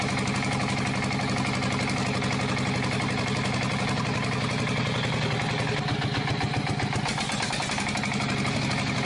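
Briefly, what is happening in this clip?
An engine runs steadily and loudly.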